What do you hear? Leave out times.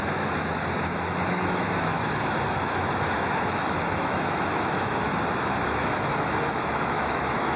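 Steady city street traffic noise.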